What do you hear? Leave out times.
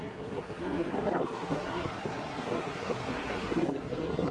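Ocean surf breaking and washing up on a sandy beach, with wind buffeting the microphone.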